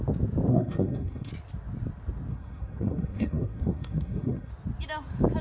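A Samsung Galaxy Ace 4 phone, dropped from the top of a stepladder, hits a concrete driveway with a sharp crack among a few lighter clicks and knocks. Under it runs a gusty low rumble of wind on the microphone.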